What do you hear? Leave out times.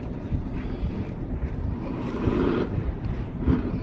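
Raw cornstarch being squeezed by hand and bitten into: soft squeaky crunching.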